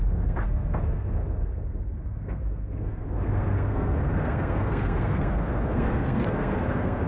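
Steady low rumble inside an electric suburban train at a stop, with a few light clicks. About three and a half seconds in it gives way to a louder, even hiss of station noise as the platform is reached.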